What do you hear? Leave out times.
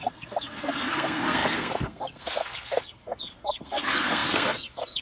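Chickens clucking and calling throughout.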